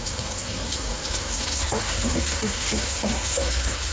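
Chopped onion and garlic sizzling in hot oil in an aluminium kadhai, a steady crackling hiss as the onions sauté. About halfway through, a spoon stirring them knocks against the pan several times in quick succession.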